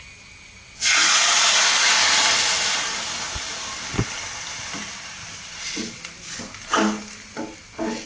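Milk poured into a hot pan of ghee-roasted vermicelli, hissing and sizzling loudly as it hits, starting suddenly about a second in, then fading over the next few seconds.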